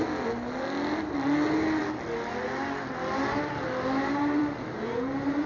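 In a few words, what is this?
car engine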